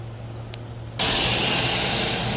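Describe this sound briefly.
Charcoal forge under a forced-air blast.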